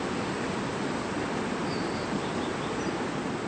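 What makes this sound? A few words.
river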